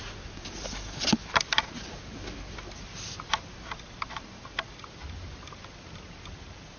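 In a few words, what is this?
trading cards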